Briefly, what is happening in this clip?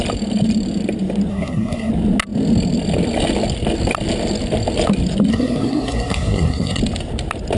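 Mountain bike descending a dirt trail: tyres rolling over the ground with a steady rumble, broken by frequent small rattles and knocks from the bike.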